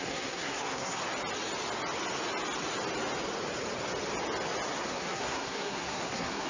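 Breaking ocean surf: a steady rush of waves washing in.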